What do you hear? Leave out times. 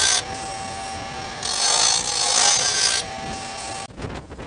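A turning tool cutting into a spinning hardwood duck-call blank on a wood lathe, likely a small lanyard groove. It makes a high scraping hiss in passes, easing off briefly between cuts.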